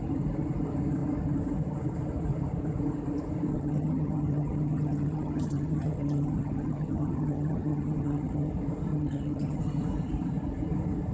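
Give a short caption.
Steady low rumble of an airliner's engines and rushing airflow, heard inside the passenger cabin during the descent.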